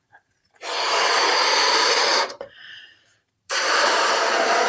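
A balloon being blown up by mouth: two long, even breaths blown into it, each lasting under two seconds, with a short breath taken in between.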